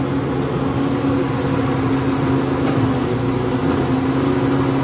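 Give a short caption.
SANY SY135C crawler excavator running steadily while it digs and dumps soil.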